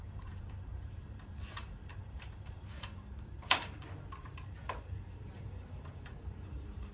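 Scattered small metallic clicks and knocks from hands and tools working on a miter saw's blade arbor as the arbor bolt is locked down, with two sharper knocks about three and a half and five seconds in.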